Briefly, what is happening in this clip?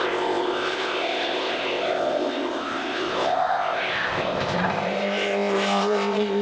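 Historic sports-prototype racing cars at full throttle, one after another.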